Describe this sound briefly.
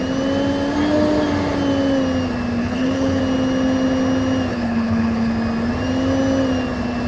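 Jet aircraft's engine heard from on board, a steady whining tone that glides up and down in pitch several times as the throttle changes.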